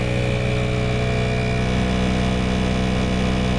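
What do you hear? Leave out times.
Irregular handling knocks.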